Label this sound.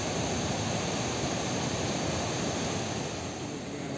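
river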